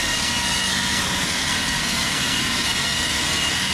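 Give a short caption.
A steady mechanical drone with a constant high whine over a low hum, holding at one level without revving or pausing.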